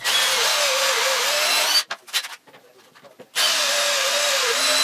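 Ridgid cordless drill boring concealed-hinge cup pockets through a hinge-drilling jig into a wooden cabinet door, its whine wavering under load. Two runs of about a second and a half each, with a pause of about the same length between them.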